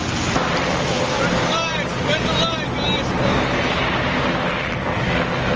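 Landing craft engines running in a steady low drone, with wind on the microphone. Several voices call out briefly about two to three seconds in.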